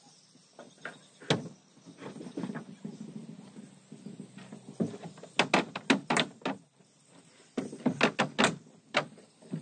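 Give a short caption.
Hand tool, most likely a hammer, striking the wooden planking of a boat hull.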